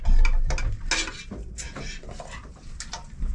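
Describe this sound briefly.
Kitchen clatter: dishes and utensils knocking and clinking in short, irregular strokes.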